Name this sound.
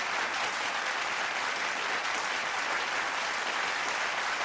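applause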